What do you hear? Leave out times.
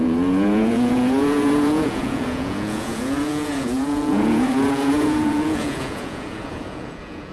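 Sherco SE300 Factory 300cc two-stroke enduro motorcycle accelerating hard.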